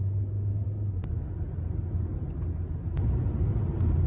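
Steady low road and engine rumble of a car driving at highway speed, heard inside the cabin, growing a little louder near the end as the car enters a road tunnel.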